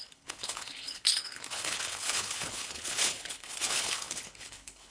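Two sharp clicks as hard plastic miniature bases are set down on a cutting mat, one at the start and one about a second later. Then a few seconds of crinkling from plastic wrapping and the paper magazine being handled, fading near the end.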